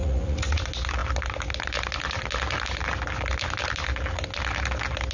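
Aerosol spray can of self-etching primer being shaken hard. Its mixing ball rattles rapidly and continuously, starting about half a second in.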